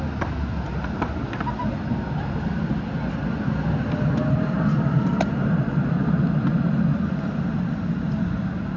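City tram passing, a low rumble that grows louder to a peak about halfway through and then eases off.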